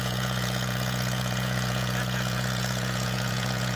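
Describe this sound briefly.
Small vintage farm tractor's engine running at a steady speed as the tractor drives along.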